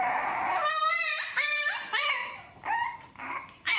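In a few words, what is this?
puppy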